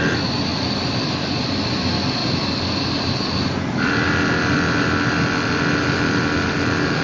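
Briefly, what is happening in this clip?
Compresstome VF-300 vibrating microtome running while it cuts 150 µm slices of live mouse heart: a steady electric hum of its vibrating blade drive.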